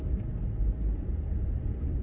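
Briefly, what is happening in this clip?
Car engine and tyre noise heard from inside the cabin while driving, a steady low rumble.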